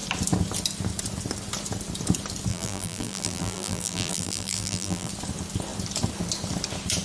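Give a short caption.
Wood fire crackling in a fireplace: irregular pops and snaps from the burning logs over a low, steady rumble.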